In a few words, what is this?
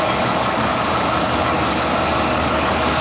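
diesel locomotive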